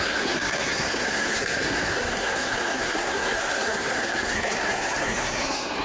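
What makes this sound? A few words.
water pump outlet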